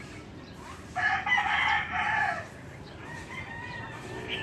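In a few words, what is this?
rooster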